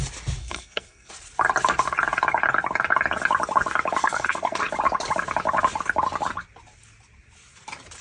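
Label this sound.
bubbling paint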